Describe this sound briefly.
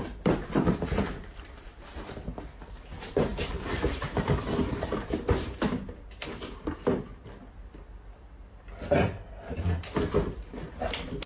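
Cardboard boxes being handled and folded by hand: dense rustling, scraping and knocking.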